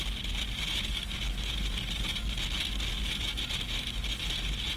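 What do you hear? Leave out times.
KTM 990 Adventure's V-twin engine heard on a bike-mounted action camera, nearly buried under loud, distorted wind buffeting on the microphone.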